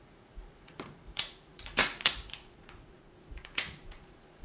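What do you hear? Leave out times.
Magnetic wooden blocks (Tegu) clicking and clacking together as they are handled, snapped onto one another and set down. Irregular sharp clicks.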